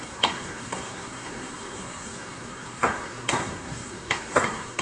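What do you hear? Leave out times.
Wooden spatula stirring a simmering clam-and-greens dish in an aluminium pan.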